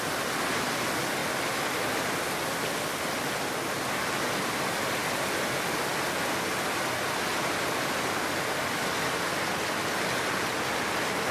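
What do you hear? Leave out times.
Very heavy rain falling on an asphalt street and splashing on the flooded road surface: a dense, steady hiss that does not let up.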